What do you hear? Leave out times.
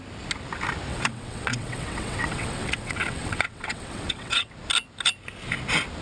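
Scattered clicks, clinks and small scrapes of tools and plastic parts as a small chainsaw is worked on by hand, over a steady background rush. The saw's engine is not running.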